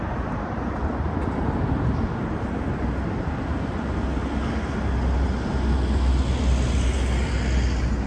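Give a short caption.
Street traffic running steadily.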